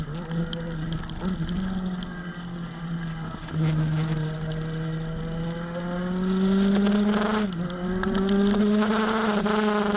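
Kawasaki Ninja 1000's inline-four engine pulling hard under acceleration, its pitch climbing steadily, with a sharp dip and recovery just before eight seconds in as it shifts up, over wind noise.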